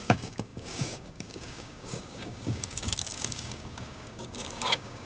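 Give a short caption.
A thin plywood panel being pushed and worked into place against a wooden cabinet by hand: a few sharp knocks and taps with scraping and rustling between them.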